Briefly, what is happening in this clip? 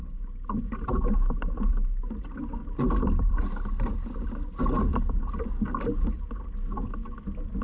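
Small boat on the water: irregular knocks and splashes against the hull over a steady low rumble.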